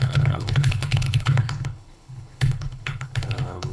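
Typing on a computer keyboard: a quick run of key clicks, a short pause about two seconds in, then more keystrokes.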